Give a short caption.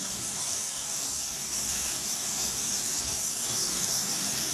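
Spool winding machine winding blue PET film at speed: a steady, high hiss of the film running over the rollers onto the spinning reel.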